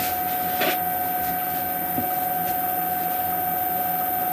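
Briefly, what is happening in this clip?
Wood lathe running steadily at slow speed, a constant high whine, while a paper towel rubs abrasive paste off the spinning bowl.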